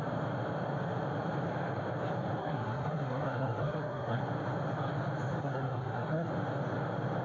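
New 2022 MBTA Orange Line subway train (CRRC-built car) running through a tunnel, heard from inside the front car: a steady, loud running noise with no let-up.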